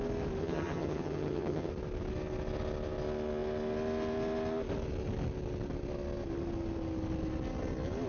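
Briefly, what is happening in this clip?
Sport motorcycle engine running hard at highway speed, heard from the rider's onboard camera with wind rush. The engine note holds steady for stretches and drops or climbs several times as the throttle changes.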